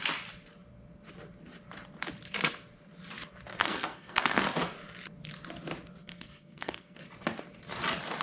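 Masking tape being peeled off the back of a dash pad's vent openings, crackling and tearing in irregular bursts. The tape was left on until the sprayed bed-liner coating over it had begun to dry hard.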